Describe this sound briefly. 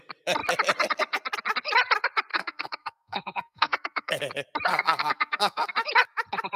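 A man laughing hard: long runs of rapid ha-ha pulses, broken by a few short pauses for breath.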